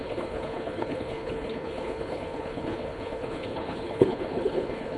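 HHO gas from an electrolysis generator bubbling steadily and rapidly through water, over a constant hum. One sharp tick about four seconds in.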